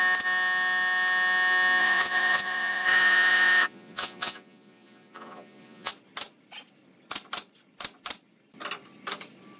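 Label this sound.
nail gun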